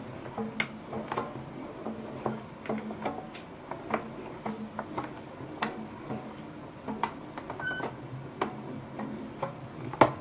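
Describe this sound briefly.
Scattered light clicks and taps from a plastic hand-cranked sushi rice-forming machine and its wooden board as shaped nigiri rice pieces are pushed out of the mould.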